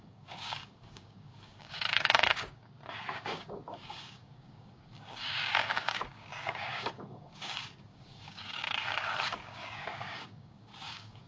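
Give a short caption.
Glossy magazine pages turned by hand, one at a time.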